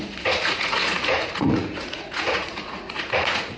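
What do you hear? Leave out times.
Thin clear plastic wrapping crinkling and rustling in irregular bursts as it is cut open with scissors and pulled off a ball, with a few light taps from the handling.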